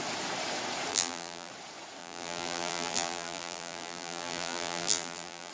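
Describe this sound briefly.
Shallow stream rushing over stones, a steady even rush of water, with a few sharp clicks scattered through it.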